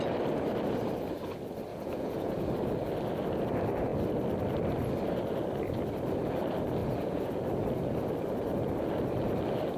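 Mountain bike running down dirt singletrack: a steady rough rush of wind on the microphone mixed with tyre and trail noise, dipping briefly about one and a half seconds in.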